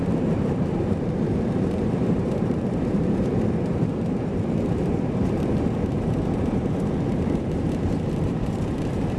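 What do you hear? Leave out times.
Cabin noise of an Airbus A319-100 rolling along the runway after landing: a loud, steady rumble of engines and wheels.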